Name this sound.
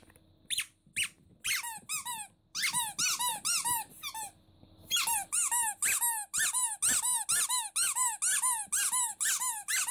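squeaky toy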